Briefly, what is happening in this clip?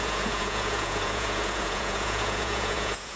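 Sawmill running steadily as a log is fed past the blade.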